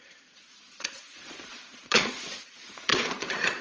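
Handling noise: three short clattering, scraping bursts about a second apart, the last two loudest, as parts are moved about in a cardboard box.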